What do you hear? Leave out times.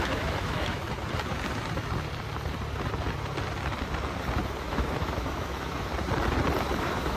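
Bajaj Dominar 250 motorcycle on the move.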